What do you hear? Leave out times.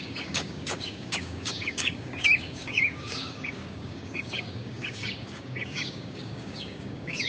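Duckling peeping.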